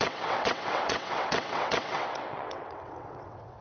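Five pistol shots in an even string, about two a second, fired from low ready at a card-sized target, with the report echoing and fading for about two seconds after the last shot.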